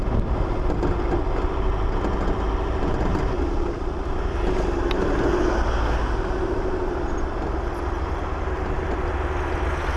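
Mercedes G400 CDI's V8 turbodiesel driving on a gravel track, picked up from its bonnet: steady engine and tyre-on-gravel noise. A dirt bike passes close by near the end.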